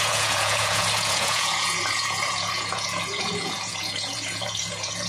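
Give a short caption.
Chopped onion and tomato sizzling and crackling in hot oil in a stainless steel pan, the hiss slowly dying down as the added vegetables cool the oil.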